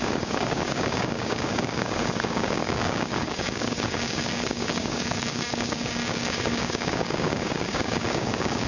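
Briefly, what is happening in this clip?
3DR Solo quadcopter's four electric motors and propellers humming steadily in flight, heard from the GoPro on the drone itself, over a constant rush of air.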